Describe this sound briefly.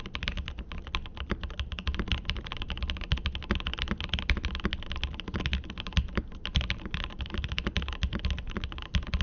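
Fast, continuous typing on a Mode65 custom mechanical keyboard with a black POM plate, lubed Creampaca switches and GMK keycaps: a dense stream of key clacks.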